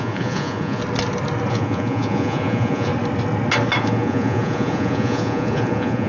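A few sharp clinks of a plate and utensils at a pellet grill's grates: one about half a second in, a double clink about three and a half seconds in, and another near the end, over a steady low background noise with a faint constant hum.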